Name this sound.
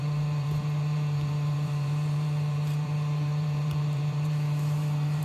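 electrical hum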